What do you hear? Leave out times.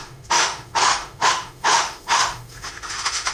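Crisp fried maida snacks shaped like cashews rattling in a stainless steel bowl as it is shaken.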